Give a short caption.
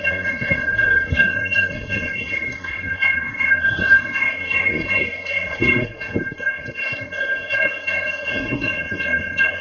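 Railroad grade-crossing warning bell ringing steadily.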